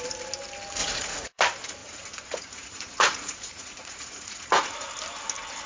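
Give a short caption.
Steady hiss of a security camera's microphone.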